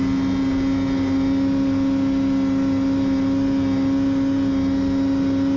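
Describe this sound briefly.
Snowmobile engine running at steady high revs while the sled is under way.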